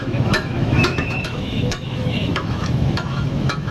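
Metal spatulas striking and chopping minced kidneys on a flat griddle in the taka tak style, about two irregular clacks a second, over the sizzle of frying.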